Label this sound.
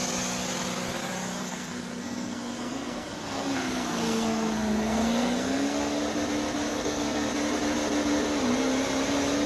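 truck engine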